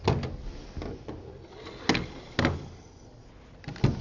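A few sharp knocks and clicks from objects set down and handled on a work table, spaced irregularly, with a quick pair near the end.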